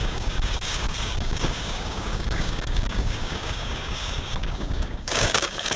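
Wind buffeting the onboard camera microphone of a Sky Climber model plane in flight: a loud, steady rush with a heavy low rumble. About five seconds in, a sudden, brighter crackling burst breaks in as the plane comes down among coastal scrub.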